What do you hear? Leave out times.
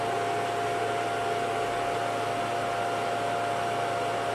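Cooling fans of a ToolkitRC M8D battery charger setup running steadily under a heavy charging load of about 1000 W, a constant rush of air with a steady whine over it.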